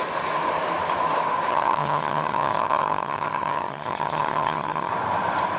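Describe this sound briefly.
Electric light rail car passing close by on street track and running into a tunnel: a steady rumble of wheels on rail.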